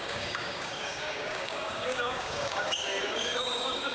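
Echoing hall ambience of voices, with scattered light taps of table tennis balls bouncing at other tables.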